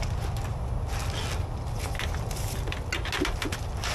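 A few light, sharp clicks and taps from a hand tool and the metal parts of a poultry plucker's frame being handled, about two and three seconds in, over a steady low outdoor rumble.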